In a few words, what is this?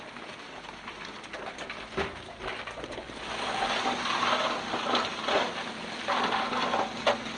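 diesel engine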